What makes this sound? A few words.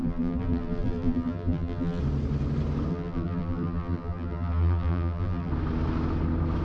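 car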